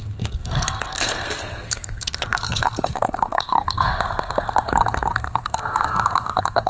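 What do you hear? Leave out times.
Close-microphone ASMR mouth sounds: dense wet clicks and smacks of lips and tongue, layered over one another, over a low steady rumble.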